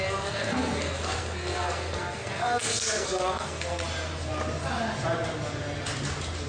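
Indistinct speech in a room with people at tables, over a steady low hum.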